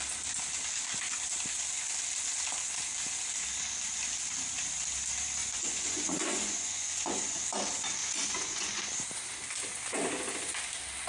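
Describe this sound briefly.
Noodles with masala sizzling as they stir-fry in a steel pan on a gas stove, tossed with metal tongs that clink against the pan now and then.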